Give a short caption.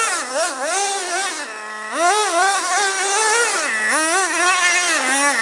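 Traxxas Revo RC monster truck's 2.5 cc two-stroke nitro engine, revving up and down over and over with the throttle as it is driven.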